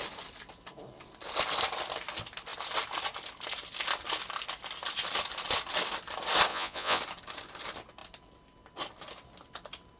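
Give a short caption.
Trading card packs being opened by hand, in several long runs with short pauses between them: foil wrappers crinkling and tearing, and cards flicked through in quick clicking runs.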